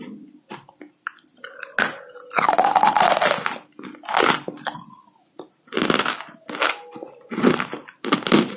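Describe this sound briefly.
Close-up crunching and chewing of hard, dry clay chunks.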